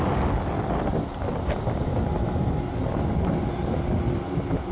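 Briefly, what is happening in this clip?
Wind rushing over the microphone and tyre noise from an Ola S1 Pro electric scooter riding up a hill road, with no engine sound.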